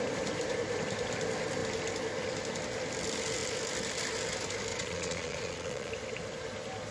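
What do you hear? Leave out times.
G-scale model diesel locomotives pulling a long train of hopper cars, with a steady running drone of motors and wheels on the rails.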